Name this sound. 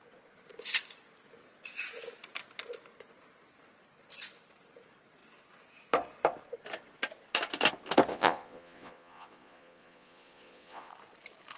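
pour-over coffee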